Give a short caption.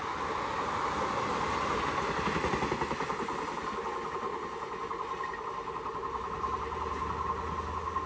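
An Indian Railways express train running through a station at speed behind an electric locomotive, its coaches rattling and clattering over the rail joints in a steady rush of wheel and rail noise.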